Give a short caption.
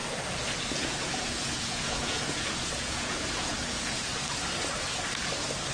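Steady hiss of water falling and splashing at a partly frozen waterfall.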